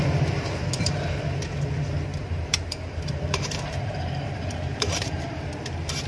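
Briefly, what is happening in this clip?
Enamelled copper winding wire rustling and clicking as its turns are pushed by hand into the slots of an electric motor's stator, with scattered sharp ticks.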